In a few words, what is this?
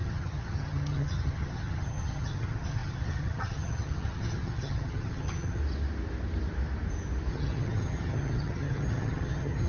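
wind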